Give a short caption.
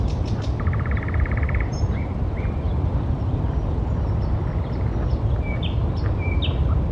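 Songbirds singing in spring: a scattering of short chirps, whistled notes and quick trills from several phrases.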